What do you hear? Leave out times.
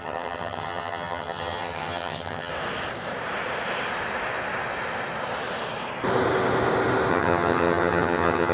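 Makeshift charcoal forge running under forced air: a steady rush of air from an electric blower pushed through a pipe into the burning charcoal.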